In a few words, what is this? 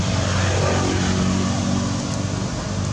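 vehicle engine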